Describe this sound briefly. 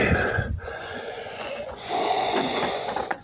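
Water swishing and sloshing in a plastic gold pan as it is swirled, in irregular bursts with a few light clicks from the pan being handled.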